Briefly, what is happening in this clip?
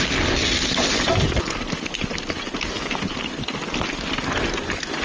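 Mountain bike tyres crunching and rattling over a rocky, gravelly singletrack, with many small clicks of stones and bike parts.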